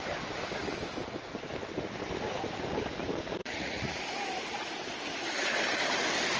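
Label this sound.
ocean waves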